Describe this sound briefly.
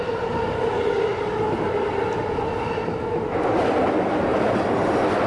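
Chuo Line electric commuter train running, heard from inside the driver's cab: a whine of several tones that slowly falls in pitch, over the rumble of wheels on rail.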